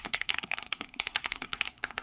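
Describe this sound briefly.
Rapid, continuous typing on an Ikki68 Aurora mechanical keyboard fitted with Cow linear switches with UHMWPE stems, a silicone-dampened case and PBT keycaps.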